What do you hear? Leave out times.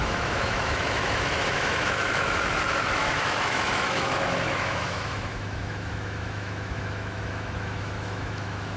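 Diesel engine of a compact tracked excavator running steadily.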